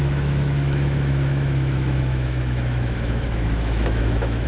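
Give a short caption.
Car engine and tyres on a rough dirt road, heard from inside the cabin.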